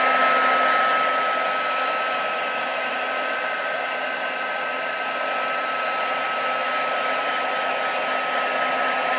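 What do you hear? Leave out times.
Electric hot-air drying tool running steadily while drying wet paper.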